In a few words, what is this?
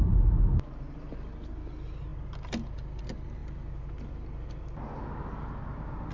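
car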